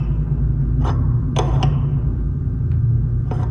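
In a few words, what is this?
hand tools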